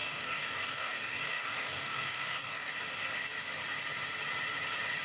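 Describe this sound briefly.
Charnwood W730 14-inch bandsaw ripping a length of wood fed along its fence: a steady high whine over the hiss of the blade cutting.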